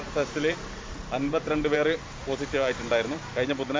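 A person speaking steadily, with a faint low hum underneath.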